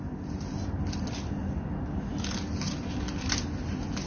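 Paper backing sheets of edible silver leaf rustling as they are pressed by hand onto the almond katli and peeled away, a few short, soft crinkles over a steady low hum.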